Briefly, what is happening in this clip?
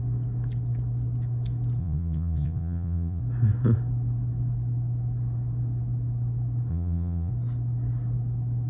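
Low, steady rumble of a freight train passing, heard from inside a room.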